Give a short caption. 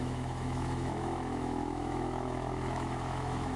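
Large whole-tree chipper running under load, its diesel engine and drum chipping trees fed in by a knuckleboom loader's grapple. A steady, loud engine drone whose upper tones waver in pitch from moment to moment.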